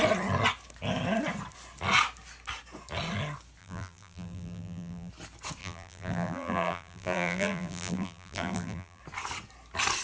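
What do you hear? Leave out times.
Dogs growling in repeated short bouts as a toy Manchester terrier and a standard poodle square off.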